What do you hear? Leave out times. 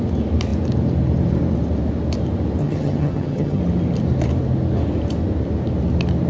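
Wet chewing and lip-smacking clicks from someone eating with her fingers, over a steady low machine hum.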